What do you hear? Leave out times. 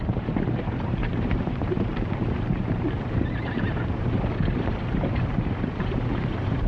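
A group of horses galloping.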